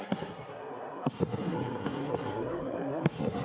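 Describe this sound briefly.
Fireworks display.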